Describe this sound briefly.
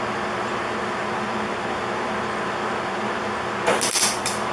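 Wire-feed (MIG) welder laying a series of short tack welds.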